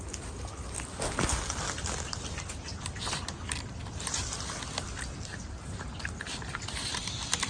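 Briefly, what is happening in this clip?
Coati gnawing and pulling at a split wooden log with its teeth and snout, faint irregular crunches and clicks of wood as it works at a hidden treat.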